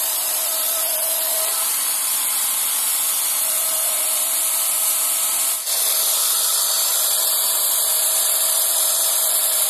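Electric paint spray machine running steadily, its motor hum mixed with the hiss of paint spraying from the gun. The sound dips briefly about five and a half seconds in, then carries on.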